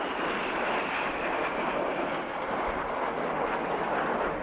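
Formation of Red Arrows BAE Hawk T1 jets flying past, their Adour turbofan engines making a steady, even jet noise.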